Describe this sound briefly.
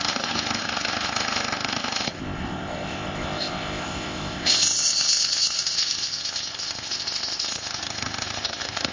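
WIPIN hand-held hydraulic breaker hammering into concrete pavement in a continuous fast run of blows.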